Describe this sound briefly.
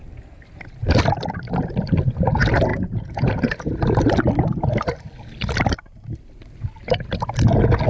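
Seawater sloshing and gurgling over the microphone as it bobs at the surface and dips under, in loud, uneven surges.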